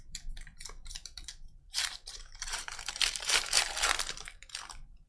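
Foil wrapper of a 2020 Select Football hobby pack being torn open and crumpled by hand. Scattered crackles build to a dense stretch of tearing and crinkling in the middle, then stop just before the end.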